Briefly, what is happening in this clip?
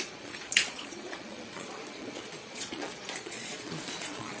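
Close-up eating sounds as rice and spicy pork ribs are eaten by hand: mouth clicks and chewing.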